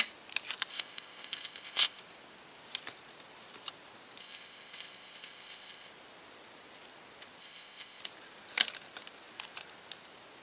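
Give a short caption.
Paper and clear sticky tape being handled and pressed by hand: scattered crinkles, rustles and small clicks.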